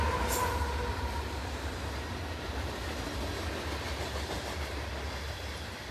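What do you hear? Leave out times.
A Union Pacific freight led by an AC6000 diesel passes at track speed.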